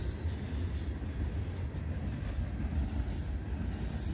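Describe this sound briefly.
Florida East Coast Railway freight cars rolling past at close range, a loud steady rumble and rush of steel wheels on the rails.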